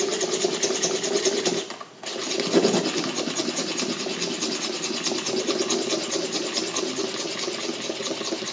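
Stainless steel French press plunger pumped rapidly up and down through cold milk, frothing it: a fast, even rhythm with a short break about one and a half seconds in.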